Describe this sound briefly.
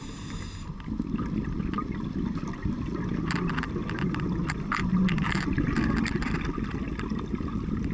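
Muffled underwater sound picked up through a camera housing on a scuba dive: a steady low rumble of water with scattered sharp clicks. Now and then there is a short hissing, gurgling burst of bubbles from a diver's regulator exhaust as they breathe out.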